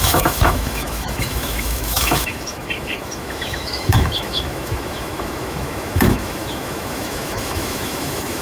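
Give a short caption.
Croissant dough being kneaded by hand on a wooden cutting board.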